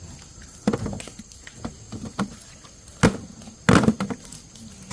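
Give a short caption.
A series of scattered knocks and clatter, like hard objects being handled or struck.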